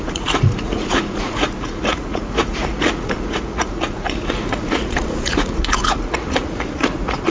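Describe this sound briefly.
Close-miked biting and chewing of a crispy deep-fried shrimp donut.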